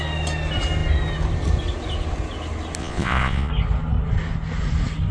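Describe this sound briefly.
A rooster crowing.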